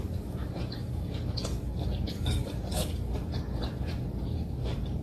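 A person chewing a mouthful of seitan and vegetable stir fry with brown rice, close to the microphone, with scattered soft clicks and crunches of the food.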